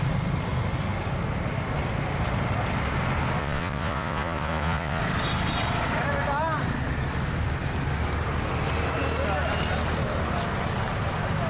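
Steady street noise of passing road traffic, a low rumble, with short bits of people's voices about six and a half and nine and a half seconds in.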